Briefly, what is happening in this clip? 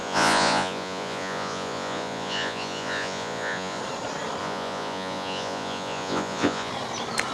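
Bird chirps and calls scattered over a steady outdoor background.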